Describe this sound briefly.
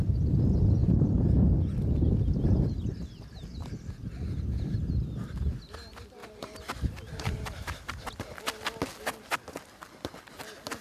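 A rapid series of sharp light taps as a footballer's feet strike the ball and the grass during a quick-feet dribbling drill.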